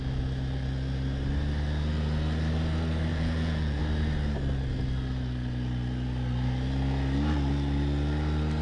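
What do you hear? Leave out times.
Quad bike (ATV) engine running while riding, its pitch rising and falling as the throttle changes.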